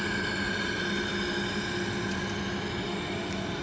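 Automatic three-ply mask-making machine running: a steady mechanical hum with a few constant tones, one high and two low, over an even whir.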